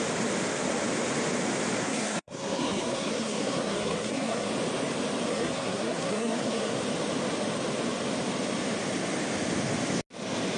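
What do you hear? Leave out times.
White water pouring down a stepped concrete cascade with baffle blocks into a river: a steady, even rush of falling water.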